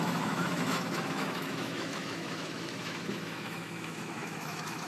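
Kubota L4018 tractor's three-cylinder diesel engine running steadily under load, driving a rotary tiller whose blades churn through soil and weeds. The sound eases slightly in level over the few seconds.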